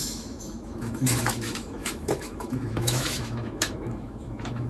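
Cardboard box and flat furniture panels being handled: scattered rustles, scrapes and light knocks as boards and papers are moved about inside the box.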